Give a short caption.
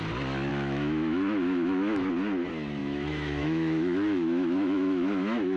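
Motocross bike engine being ridden hard, revving up and backing off again and again.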